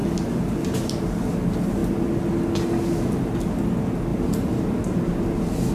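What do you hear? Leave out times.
Steady low background rumble with a faint constant hum and a few faint clicks: room tone.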